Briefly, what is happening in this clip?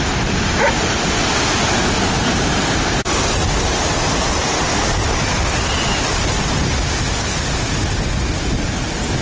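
Steady, loud rush of ocean surf, with a few brief dog yips and whines from Brittany spaniels heard faintly over it.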